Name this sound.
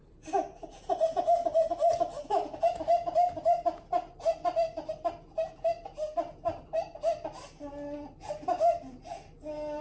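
baby laughter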